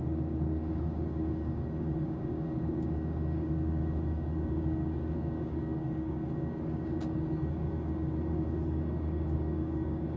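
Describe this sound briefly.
Steady cabin noise of an airliner in flight: an even rushing roar with steady engine hums underneath.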